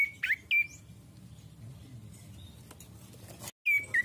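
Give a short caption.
Prenjak coki singing: runs of loud, sharp chirps, each a quick downward slur, from a few notes up to about a dozen in a row, with short pauses between runs. A few brief, higher buzzy phrases are mixed in.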